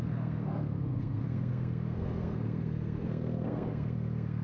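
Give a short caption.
Honda Grom's small single-cylinder four-stroke engine heard from the rider's seat while riding, over a steady rumble of wind on the microphone.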